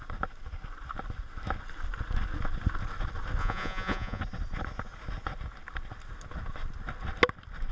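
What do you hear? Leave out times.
Mountain bike ridden fast down a rough, rooty dirt trail: wind buffeting the on-board camera's microphone over a constant clatter of chain, frame and tyres on the ground.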